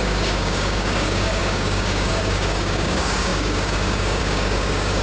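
Steady outdoor background noise with a constant low hum and hiss.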